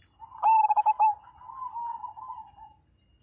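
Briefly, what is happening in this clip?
Zebra dove (perkutut) singing: repeated phrases of rolling cooing notes.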